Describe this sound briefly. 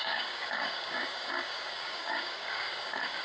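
Red deer stag.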